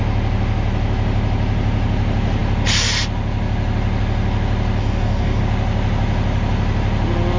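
An engine idling steadily, with a short burst of hiss about two and a half seconds in.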